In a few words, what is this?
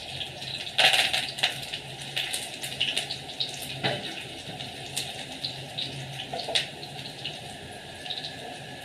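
frying oil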